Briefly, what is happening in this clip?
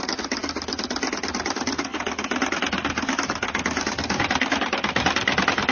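Hand-pushed rotary jab planter sowing groundnut.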